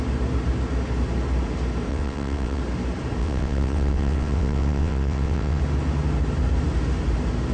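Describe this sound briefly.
Mazda Miata's four-cylinder engine running under way, with road and wind rumble heard from inside the open-top cabin.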